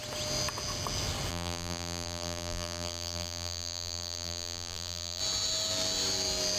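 Electric motor and propeller of a Carl Goldberg Husky 400 radio-controlled park flyer in flight: a steady high whine that grows louder about halfway through. Under it is an uneven low rumble of wind on the microphone.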